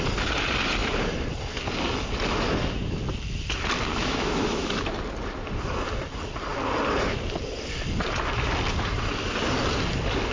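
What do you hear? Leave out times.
Wind rushing and buffeting over an action camera's microphone on a mountain bike riding fast down a dirt trail, with tyres crunching over the dirt and frequent knocks and rattles as the bike hits bumps.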